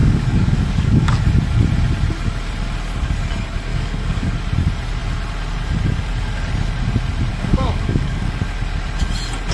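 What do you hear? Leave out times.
Quad bike engine running at a low, steady idle.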